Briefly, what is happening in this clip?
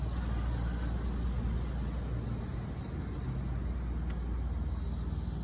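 Steady low rumble of motor-vehicle and traffic noise, with a faint constant engine-like hum.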